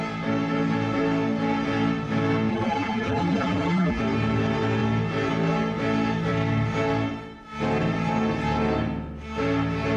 string concert of 5th class, most of them play an instrument only since a few months, but enjoy it quite a lot
(Sony PCM D50, Primo Em172)
24 January, ~17:00